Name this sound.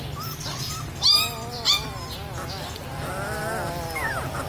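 puppy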